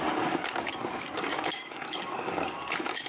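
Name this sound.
ice dispenser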